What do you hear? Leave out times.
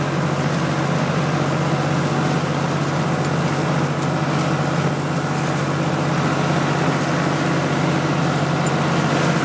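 Ford 3000 tractor engine running steadily under load while pulling a two-furrow plough, heard from the driver's seat.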